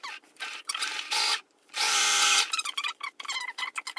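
Electric sewing machine stitching through waxed canvas in two short bursts of a steady motor hum, the longer one about two seconds in, with light clicks of fabric being handled between them.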